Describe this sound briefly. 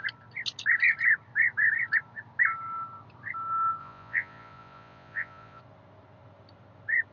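European bee-eaters calling.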